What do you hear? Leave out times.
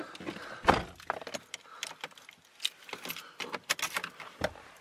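Handling noise from a handheld camera moved about inside a car: fleece clothing rubbing on the microphone with irregular clicks, knocks and rattles.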